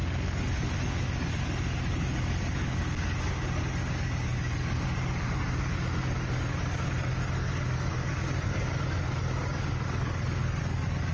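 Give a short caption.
Carbureted Chevrolet V8 idling steadily.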